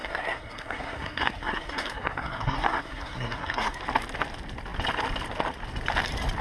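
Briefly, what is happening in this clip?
Downhill mountain bike rolling fast over loose rock and gravel: a continuous rumble of tyres on stones with wind buffeting the camera microphone, and frequent sharp rattles and knocks as the bike jolts over rocks.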